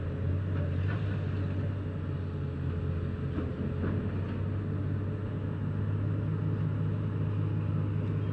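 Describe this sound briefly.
Komatsu PC360LC hydraulic excavator's diesel engine running steadily under working load.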